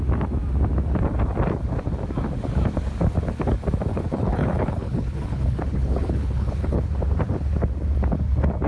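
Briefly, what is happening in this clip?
Wind buffeting the microphone in irregular gusts, over a steady low rumble from the vehicle ferry's engines.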